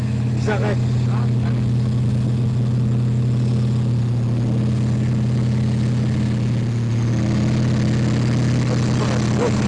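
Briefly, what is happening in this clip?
Vehicle engine running at an unchanging speed: a loud, even, low drone with no revving.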